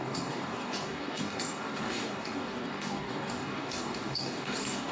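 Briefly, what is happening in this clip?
Keys jingling and clicking against a padlock on a steel grille gate as it is unlocked.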